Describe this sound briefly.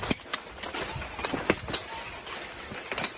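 Armored melee: steel plate armor, helmets, weapons and shields clanking and striking, an irregular run of sharp metal impacts with no steady beat.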